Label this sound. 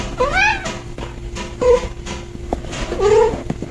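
cat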